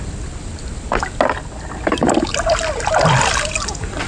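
Splashing in shallow river water as a fish is let go by hand and the hands are rinsed: a few sharp splashes about a second in and again a second later, then softer sloshing and dripping.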